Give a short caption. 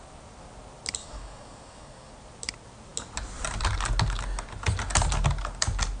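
Computer keyboard being typed on in irregular bursts of keystrokes with short pauses between them.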